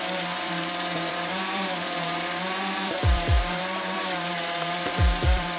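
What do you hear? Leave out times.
Homemade belt grinder running on a small capacitor-run single-phase motor.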